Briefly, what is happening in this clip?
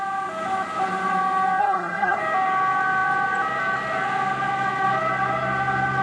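Two-tone siren of a Vigili del Fuoco MAN TGS 18.320 fire tanker, switching back and forth between two pitches as the truck runs on an emergency call. It grows louder as the truck approaches and is loudest as it passes, with road traffic underneath.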